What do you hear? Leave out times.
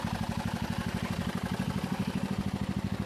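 Yamaha TW200's single-cylinder four-stroke engine idling steadily with an even beat.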